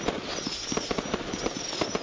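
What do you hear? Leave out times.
Brothers Pyrotechnics Godfather firework display kit firing.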